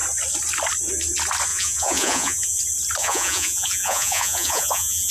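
Feet wading through shallow, muddy floodwater, splashing and sloshing with each step at an irregular walking pace.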